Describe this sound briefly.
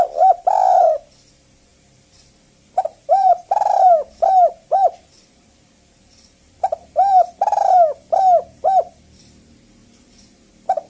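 Dove cooing.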